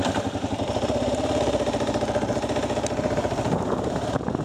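Motorcycle engine running with a fast, even firing pulse as the bike moves off at low speed.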